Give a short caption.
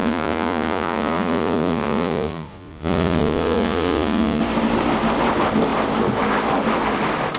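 Side-by-side UTV engine working hard under load as it climbs a steep hill, its pitch wavering with the throttle.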